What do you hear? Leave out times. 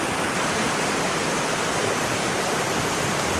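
Muddy river water rushing steadily over rocks, an even, unbroken rush.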